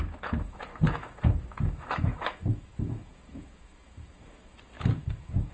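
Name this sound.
pencil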